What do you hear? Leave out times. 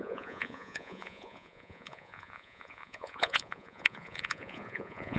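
Scuba diver breathing underwater through a regulator.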